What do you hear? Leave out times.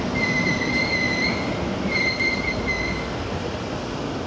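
Wheels of a double-deck Sydney suburban electric train squealing as it rolls past, over the steady rumble of the train. The high-pitched squeal comes and goes.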